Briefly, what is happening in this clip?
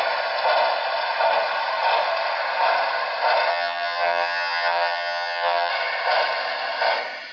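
Sound decoder of a model steam locomotive playing exhaust chuffs through its small speaker, thin and tinny.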